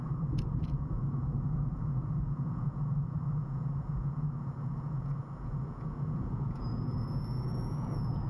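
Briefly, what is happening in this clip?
Steady low rumble of road and engine noise inside a car's cabin, driving at about 30–35 mph.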